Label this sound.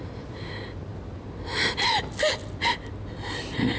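gasp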